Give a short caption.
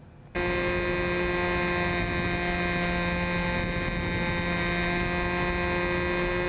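Two-stroke glow engine of an RC Telemaster model plane running loud and steady at an even pitch during a high-speed fly-by, heard close up from the camera mounted under the plane.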